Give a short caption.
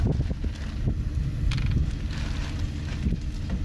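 A steady low rumble, with soft handling sounds as marinated chicken pieces are laid by hand on a wire grill grate.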